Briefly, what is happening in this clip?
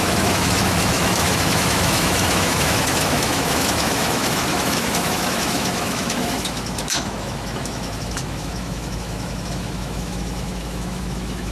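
John Deere 6600 combine's engine idling with a steady hum.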